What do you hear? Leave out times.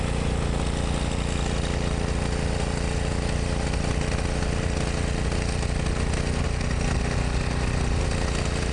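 Walk-behind snowblower's small gasoline engine running steadily at a constant speed.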